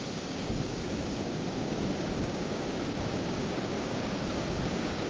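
Steady wash of ocean surf breaking on a sandy beach, mixed with wind.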